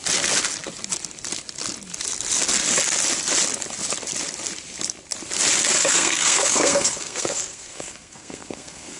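Thin plastic shopping bag crinkling and rustling as it is cut with scissors and pulled free, in three bursts, the loudest about five and a half to six and a half seconds in.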